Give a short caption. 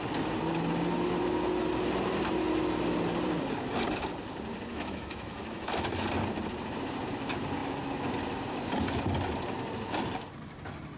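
Automated side-loader garbage truck working carts at the curb.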